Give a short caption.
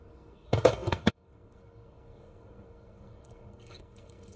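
Kitchen clatter of pots and utensils.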